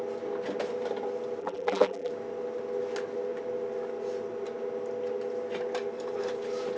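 A steady electrical hum runs throughout, with a few light clicks and one sharper knock about two seconds in as equipment is handled and connected on the bench.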